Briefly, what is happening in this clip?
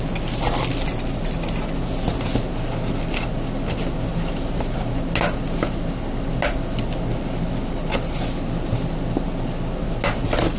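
Handling noise from a lampshade's metal wire frame and its clips: faint rustling and a few sharp metallic clicks.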